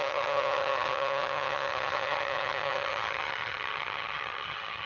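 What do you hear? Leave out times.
Train passing and moving away.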